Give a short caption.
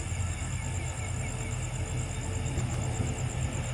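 SRT QSY diesel-electric locomotive approaching at the head of an express passenger train. Its low rumble grows steadily louder as it nears.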